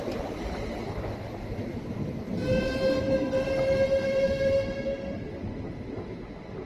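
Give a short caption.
Adelaide Metro diesel railcar running on the line with a steady rumble of engine and wheels.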